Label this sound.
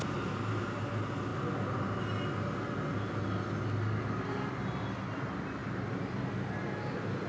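background noise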